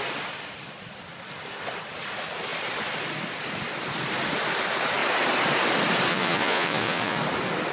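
Surf washing on a beach: the wash dies down about half a second in, then a wave builds over several seconds to its loudest a little past halfway and slowly eases off.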